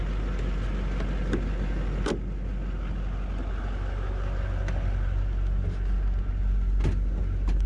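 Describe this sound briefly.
Chevrolet C4500 truck's 6.6-litre turbo-diesel V8 idling steadily, with a few clunks from the cab door and panels being handled.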